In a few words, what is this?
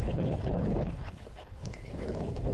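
wind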